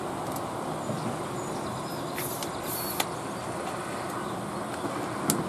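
Steady low rushing outdoor background noise, with a few faint clicks and ticks.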